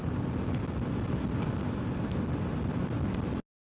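Wind buffeting the microphone of a motorcycle riding at highway speed, with engine and road noise underneath; the sound cuts off suddenly to silence about three and a half seconds in.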